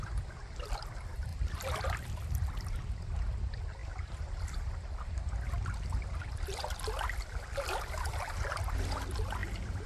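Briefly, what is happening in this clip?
Small waves lapping and trickling on a gravelly lakeshore, with a steady low wind rumble on the microphone.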